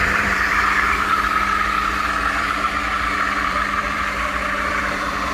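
Commercial espresso machine running its extraction and milk steaming at once: a steady hum from the machine with the hiss of the automatic steam wand frothing milk in a jug, the hiss slowly dropping a little in pitch.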